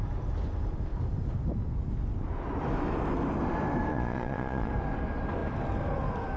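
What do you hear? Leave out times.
Steady low rumble of a car driving on city streets: tyre and road noise with wind on the microphone.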